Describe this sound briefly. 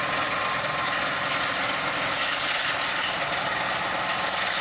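A 12-blade organic-waste chopper runs steadily, driven by a single-cylinder diesel engine, shredding organic waste for compost. The running is loud and even, with a constant whine and no pauses.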